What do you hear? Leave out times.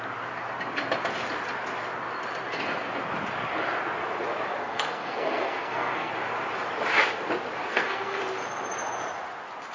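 Electric garage door opener raising a paneled sectional door: a steady motor hum with rattling and clinking from the door's rollers and track.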